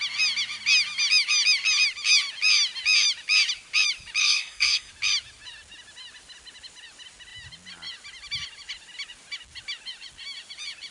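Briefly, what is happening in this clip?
Birds calling in a dense, rapid chatter of repeated high calls.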